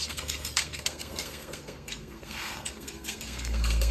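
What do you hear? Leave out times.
Rapid light clicking and tapping of a small dog's claws on a wooden floor.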